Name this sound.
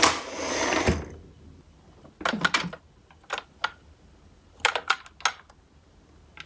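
toy car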